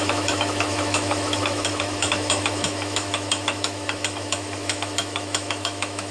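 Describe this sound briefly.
Milling machine running with a face mill taking light skimming cuts across the top of an aluminium billet: a steady motor hum with rapid, even ticking as the cutter bites. These are shallow passes to find the high spots before deeper cuts.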